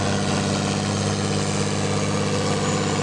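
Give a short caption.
John Deere diesel farm tractor pulling a weight-transfer sled.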